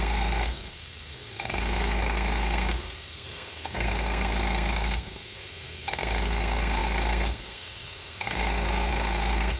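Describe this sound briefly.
Airbrush spraying thinned white paint at high pressure.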